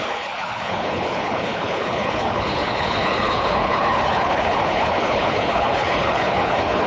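Steady crowd noise of a large football stadium audience, a continuous hubbub that swells slightly after a brief dip about half a second in.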